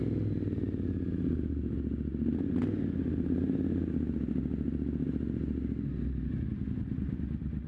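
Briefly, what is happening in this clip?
Triumph Scrambler 900's parallel-twin engine running at low speed and idling, with the sound echoing in an underground concrete car park.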